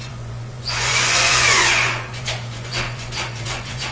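Power drill-driver with a Phillips bit running for about a second, driving a screw out, followed by several light clicks.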